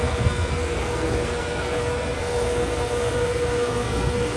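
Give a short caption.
Servo CNC press brake standing ready with its drive running: a steady machine hum with a low rumble and one steady whine.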